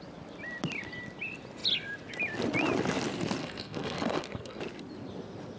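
Small birds chirping, a few short whistled notes in the first half, over a few crunching footsteps on the dry lichen-and-needle forest floor; a sharp click about half a second in.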